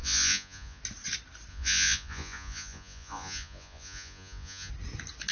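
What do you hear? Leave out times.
Blade of a hand-turned tip side cutter shaving the side of a heat-compressed leather billiard cue tip.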